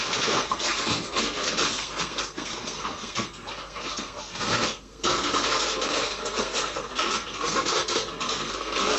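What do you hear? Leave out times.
European hornet chewing a lump of food close to the microphone.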